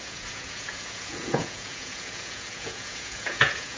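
Rolling pin rolling out paratha dough on a stone worktop, with two short knocks, about one and a half seconds in and near the end. Underneath runs a steady hiss, the sizzle of chicken cooking in its pan.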